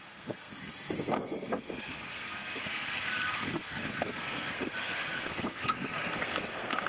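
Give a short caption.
Airbus A320-214's twin CFM56-5B turbofans spooling up to takeoff thrust.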